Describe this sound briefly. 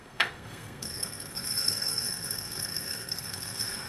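Tea being made with glassware: knocks and clinks of a glass teapot and a metal tea tin, dry loose tea poured into the glass pot, and a hiss of pouring.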